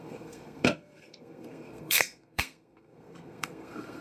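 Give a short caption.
Steady hum of a fish tank, with eating and plate-handling noises over it.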